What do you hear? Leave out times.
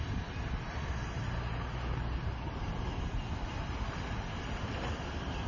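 Diesel locomotive hauling a freight train, its engine giving a steady low drone with a hum.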